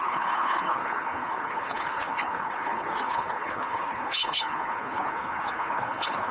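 Steady rush of wind and tyre noise from a bicycle riding along a paved path, with a faint steady hum under it. About four and a half seconds in, two short, sharp high squeaks come in quick succession.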